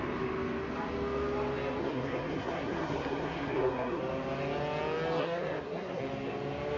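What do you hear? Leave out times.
A pack of racing motorcycles running hard through a curve, a mix of two-stroke GP bikes and 400 cc four-strokes, many engines sounding at once, their pitches climbing and falling as the riders open the throttle and change gear.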